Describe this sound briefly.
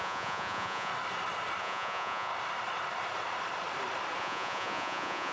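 Freight train of covered sliding-wall wagons rolling past: a steady rattle of wheels on rails.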